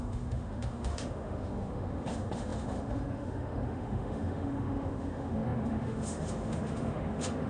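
Paper cutouts rustling and the light taps of a foam ink blending tool dabbing ink onto paper, the taps coming quicker near the end, over a steady low hum.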